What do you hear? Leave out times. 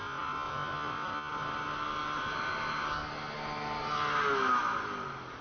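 Motorcycle engine running at a steady note.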